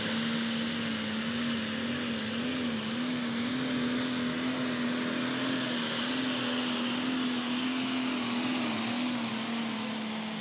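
International Harvester super stock pulling tractor's diesel engine running flat out under full load as it drags the sled, a loud steady drone with a faint high whine above it. The pitch wavers briefly about one and a half to two and a half seconds in, and the sound fades a little near the end.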